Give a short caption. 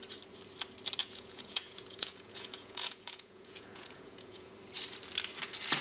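Plastic carrier tape of surface-mount power transistors crinkling and crackling as it is handled, in three spells of crackles and sharp clicks.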